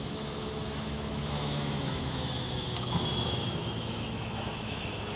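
A motor vehicle running close by, its steady engine hum swelling in the middle, over street noise, with one sharp click about three seconds in.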